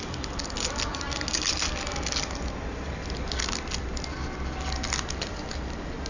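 Foil wrapper of a trading-card pack being torn open and crinkled in the hands, a string of crackles, over a steady low hum.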